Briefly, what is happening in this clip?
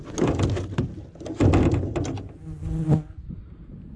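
An insect buzzing close to the microphone.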